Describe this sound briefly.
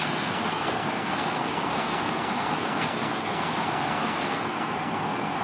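Fire engine's diesel engine and pump running steadily at pumping speed, a loud continuous mechanical drone.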